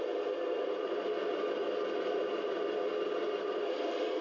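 Remote-control model T-34 tank's onboard sound unit playing a steady simulated tank engine idle through its speaker.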